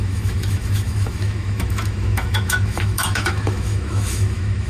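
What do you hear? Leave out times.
Steel wrench clicking against the nut and arm of an old bicycle's rear caliper brake: a few sharp metal clicks.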